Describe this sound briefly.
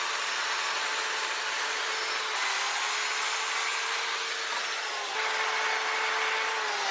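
Electric drill spinning a wire brush and abrasive attachments against the rusty cast iron of an old charcoal iron: a steady motor whine with scraping and rasping of the brush on the metal. The motor's pitch drops and rises as it is pressed into the work, and the sound changes abruptly several times.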